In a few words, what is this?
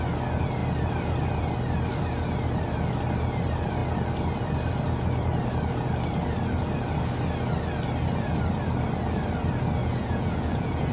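engine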